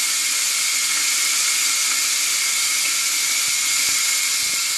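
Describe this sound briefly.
Cordless drill boring pilot holes through a metal differential bracket, running steadily: a constant high whine over the hiss of the bit cutting.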